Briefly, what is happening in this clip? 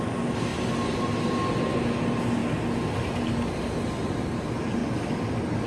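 N700-series Shinkansen bullet train running slowly along the platform as it pulls into the station, a steady rumble of wheels and running gear with a faint hum, easing off a little as it brakes.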